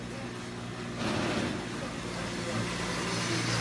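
A motor runs with a steady low hum and a hiss. The hiss comes in suddenly about a second in, and the sound grows louder toward the end.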